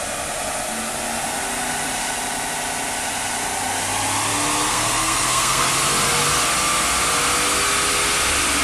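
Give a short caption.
Stock, naturally aspirated 5.7 L HEMI V8 with stock exhaust making a wide-open-throttle pull on a chassis dyno.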